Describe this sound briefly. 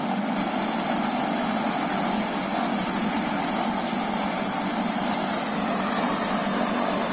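Turbine helicopter running on the ground with its main rotor turning: a loud, steady turbine whine over the rush of the rotor blades.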